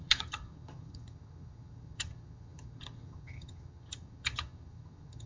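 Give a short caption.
Computer keyboard keys and mouse buttons clicking at irregular intervals as shortcuts are pressed, over a steady low hum.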